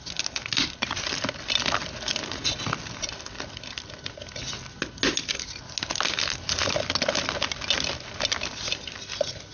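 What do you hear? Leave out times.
Blocks of dyed gym chalk crushed and crumbled by hand: dry crunching and crackling as the blocks give way to powder, with sharp snaps scattered throughout as pieces break.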